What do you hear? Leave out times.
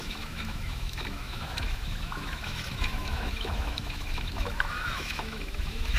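Kayak paddling: paddle strokes with water splashing and dripping, over a low steady rumble.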